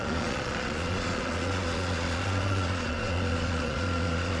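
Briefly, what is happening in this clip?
Peterbilt rollback tow truck running with its hydraulics engaged: a steady low engine drone with a constant whine over it, unchanged throughout.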